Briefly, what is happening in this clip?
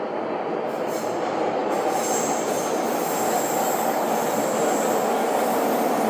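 JR East 205 series electric train running on the Saikyō Line, heard from inside the passenger car: a steady rumble of wheels on rail that grows gradually louder.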